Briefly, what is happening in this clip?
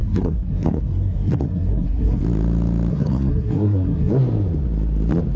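Suzuki GSX-R sport bike engine revving up and falling back through gear changes.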